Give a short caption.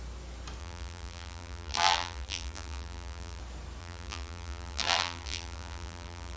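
Crushed Ritz cracker crumbs being pinched from a plastic bowl and sprinkled by hand over a casserole.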